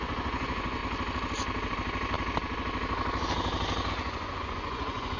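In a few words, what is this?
motorcycle engine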